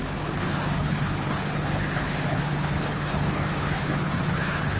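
Steady low machine hum, with a couple of faint high chirps about two seconds in and again near the end.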